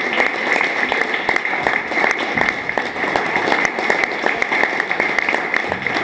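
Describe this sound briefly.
Audience applauding at a curtain call: dense, steady clapping of many hands.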